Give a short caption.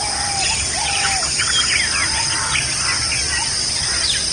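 Wild birds calling in open country: many short high chirps and repeated short arched calls in runs of three or four.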